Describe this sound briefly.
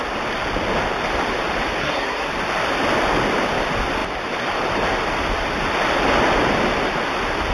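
Recorded ocean surf.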